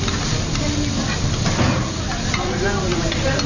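Food sizzling on a hot teppanyaki griddle, a steady frying hiss, with metal spatulas scraping and clicking on the plate now and then. Faint voices murmur underneath.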